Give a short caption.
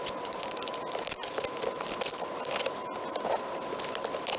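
Bricks, terracotta roof tiles and stone slabs clinking and knocking against one another as they are set in place by hand, many irregular sharp knocks, over a faint steady hum.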